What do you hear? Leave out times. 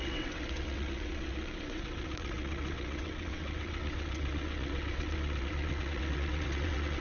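Engine and drivetrain of an off-road 4x4 driving slowly, heard from on board as a steady low rumble.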